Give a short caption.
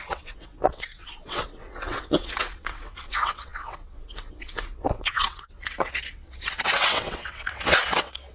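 Close-miked crunching and chewing of frosty ice bitten off a block. Dense, crisp crackling runs throughout, with louder bursts at each fresh bite, several times over.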